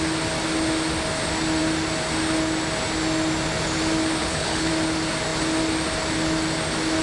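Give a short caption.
Electric motors and propellers of an FPV model aircraft running steadily in flight.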